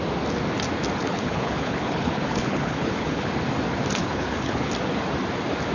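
Light clicks and rustles from a cast net being handled, its weighted edge with small sinkers knocking together, scattered irregularly about ten times. A steady rushing noise fills the background.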